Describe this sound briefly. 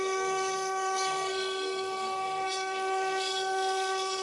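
Twin 800 W spindles of a mini CNC router running with a steady high-pitched whine while a small end mill carves a 3D pattern into wood, with a hiss of cutting that swells now and then.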